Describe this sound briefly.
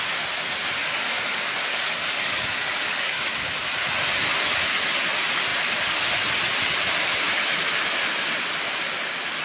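Heavy downpour as a steady, loud hiss: rain beating on a corrugated roof overhead and streaming off its edge.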